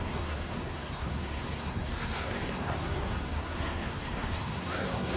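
Water chestnut flour and potato pakoras sizzling as they deep-fry in hot ghee in a kadhai, a steady hiss with a few sharp clicks about one and a half and two and a half seconds in.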